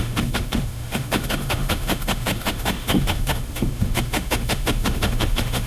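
A large felting needle stabbing over and over into wool, making quick, even pokes at about five a second, as the surface of the felted figure is firmed and smoothed.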